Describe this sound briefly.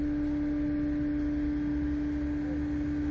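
A slingshot ride's electric winch motor winds up with a rising whine.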